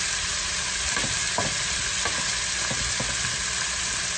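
Diced onion and bell pepper sizzling steadily in a hot pan, with a spatula stirring them and knocking lightly against the pan five or six times.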